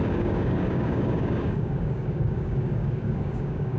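Road and engine noise inside a moving car's cabin: a steady low rumble with a hiss of tyres over it. The higher hiss drops away a little under two seconds in.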